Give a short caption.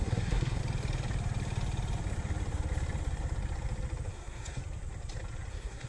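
Motorcycle engine running steadily as the bike rides along a rough dirt track.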